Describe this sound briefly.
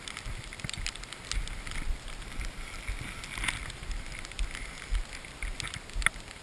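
Wind buffeting the camera's microphone in uneven low rumbles, with scattered light clicks and rustles from the skier's gear.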